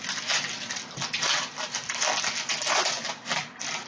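An opened foil trading-card pack and its cards handled by hand: a run of quick, irregular crinkles and rustles.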